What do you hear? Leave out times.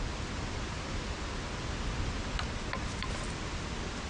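Hatchet blade knocking into a stick of kindling on a wooden stump as it is split.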